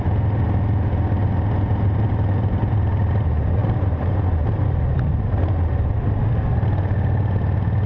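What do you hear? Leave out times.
Harley-Davidson Sportster XL883's air-cooled V-twin engine running while the motorcycle is ridden, a steady low rumble.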